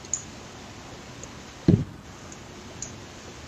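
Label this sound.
clicks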